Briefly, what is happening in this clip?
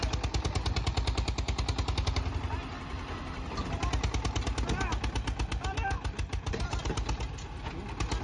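Eicher 241 tractor's single-cylinder diesel engine running hard under heavy load with a fast, even exhaust beat, the tractor stuck in sand with its rear wheels spinning under an overloaded trailer.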